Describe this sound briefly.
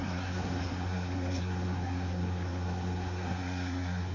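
Heavy diesel engine of an earthmoving machine running steadily under load, a deep even drone.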